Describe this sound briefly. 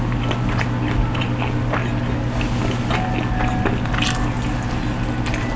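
A person biting into and chewing a Taco Bell Quesalupa, whose cheese-infused shell is doughy and gummy.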